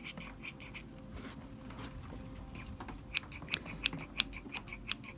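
Small scissors snipping wool fibres, faint and crisp: a quick handful of snips in the first second, a pause, then a steady run of snips from about three seconds in.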